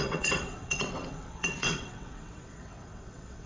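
A spoon clinking a few times against the cups of a kuzhi paniyaram pan while ghee is spooned in, then falling quiet about one and a half seconds in.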